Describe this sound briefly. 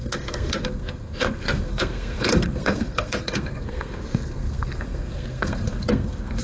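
Socket ratchet on an extension clicking in short irregular runs, with small metal knocks, as it loosens the 10 mm bolts holding a pickup's radiator.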